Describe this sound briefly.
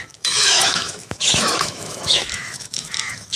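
Long metal slotted spoon stirring and turning steaming rice in a large aluminium pot: rustling and scraping, with a few sharp knocks of metal on metal.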